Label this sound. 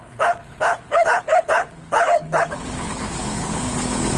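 dog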